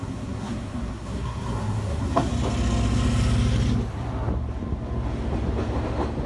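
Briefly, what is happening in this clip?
Sri Lanka Railways S11 diesel multiple unit approaching and passing close beneath.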